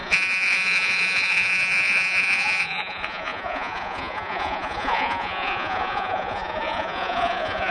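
A gym scoreboard buzzer sounds once, starting suddenly and holding steady for about two and a half seconds before cutting off. Crowd noise and shouted voices fill the hall around it.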